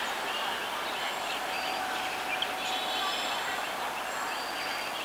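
Steady outdoor trackside ambience with faint high chirps and squeaks. An electric multiple unit local train is approaching in the distance, its running noise low and blended into the background.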